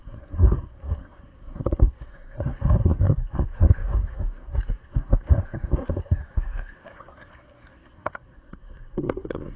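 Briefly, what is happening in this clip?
Muffled water noise picked up by a GoPro underwater in a swimming pool: irregular heavy thumps and surges as swimmers kick and splash around it, with knocks as the camera tips over.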